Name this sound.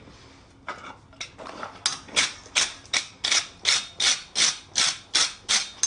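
wire brush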